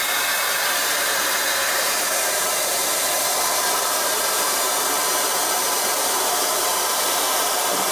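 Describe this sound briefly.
Liquid oxygen rushing through a frost-covered transfer hose and valves, a loud, steady hiss of very cold oxygen gas and liquid. It comes on suddenly as a valve opens and holds unbroken.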